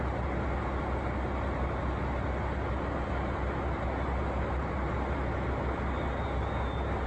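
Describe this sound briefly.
KiHa 261 series diesel multiple unit idling at the platform: a steady low engine hum with station ambience, unchanging throughout.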